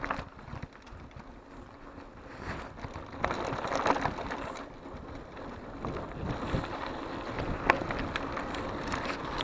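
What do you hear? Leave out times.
Mountain bike rolling over a dirt and gravel trail: tyre noise and rattling of the bike, with scattered clicks from the freewheel hub.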